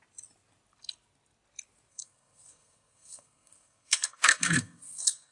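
A person chewing a mouthful of boiled pork intestine with lime: faint, scattered wet clicks and crunches, then louder smacking mouth noises from about four seconds in.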